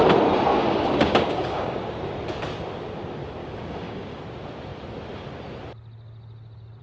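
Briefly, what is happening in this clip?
Diesel locomotive hauling passenger coaches on a 760 mm narrow-gauge line approaching and passing close by, the engine running and the wheels clicking over rail joints.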